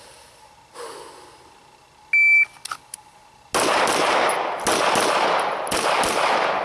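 A shot timer beeps once, about two and a half seconds in. Just over a second later an S&W M&P Pro Series 9mm pistol fires six rapid shots in three quick pairs, two on each of three targets, about a second between pairs. The echo trails off afterwards.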